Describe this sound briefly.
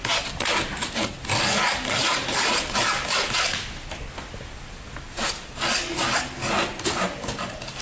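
A metal spoon scraping and rubbing soft porcelain clay through a wire-mesh sieve in runs of quick repeated strokes, with a few brief pauses. The scraping is the clay being forced through the mesh to sieve out lumps.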